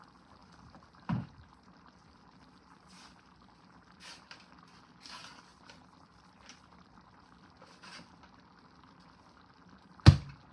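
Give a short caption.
Refrigerated crescent-roll dough can being opened by hand: a few faint rustles as the paper wrapper is peeled.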